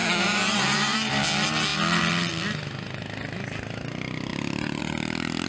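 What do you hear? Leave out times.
Small youth motocross bike engines revving hard under race throttle, their pitch rising and falling.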